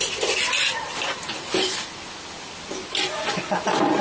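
A thin plastic bag being handled: a few short, separate crinkles and clicks.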